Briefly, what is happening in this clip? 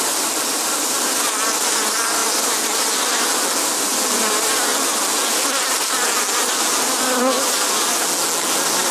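Honey bees buzzing steadily over the open hive's frames, a package colony just shaken into the hive, with the hum swelling slightly a couple of times.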